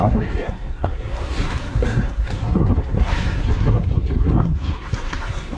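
Wind buffeting the microphone, with water slapping against the hull of a boat sitting on the water.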